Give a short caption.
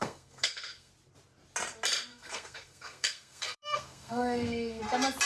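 Clothes-rack tubes clinking and knocking against each other as they are handled and tapped, a string of separate sharp clatters.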